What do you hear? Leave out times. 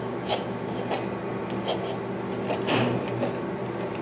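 A hand-held carving blade shaving and scraping a white cedar decoy body in short, irregular strokes.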